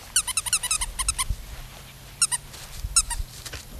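Dog whining in short, high-pitched squeals: a quick run of about eight about half a second in, then two more pairs later, as it waits excitedly for a treat.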